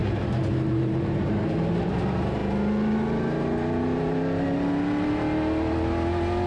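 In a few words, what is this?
race car engine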